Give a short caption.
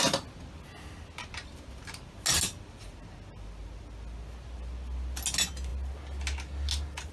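Scattered clicks and knocks of a handheld rotary tool and small metal carburettor parts being handled on a workbench.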